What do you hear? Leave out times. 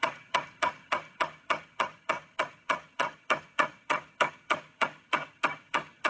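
Hammer driving finishing nails into a wooden board: sharp, ringing taps in short bursts of four to six.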